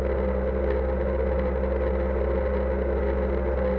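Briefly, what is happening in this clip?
Deutz D 6206 tractor's air-cooled diesel engine running steadily under load while pulling a Welger AP45 small square baler through hay.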